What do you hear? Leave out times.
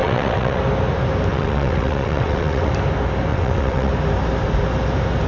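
Cat 304D mini excavator's diesel engine running steadily as the boom and bucket work, with a steady whine over the engine note.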